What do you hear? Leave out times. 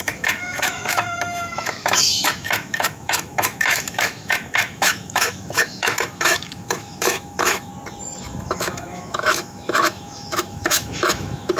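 Metal tool scraping and clicking against the steel oil pan of an industrial sewing machine, picking out oily sludge and thread waste.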